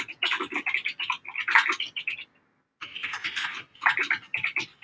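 Typing on a computer keyboard: a quick, irregular run of keystroke clicks with a short pause about halfway through.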